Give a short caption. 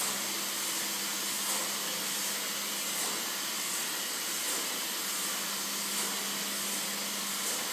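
Rebuilt Colossus codebreaking computer running: a steady airy whir with a faint hum.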